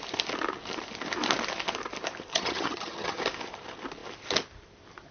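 A plastic snack bag of crushed dry ramen noodles crinkling and rustling as a hand rummages inside it for pieces, in many irregular crackles, with a sharp crackle about four seconds in before it goes quieter.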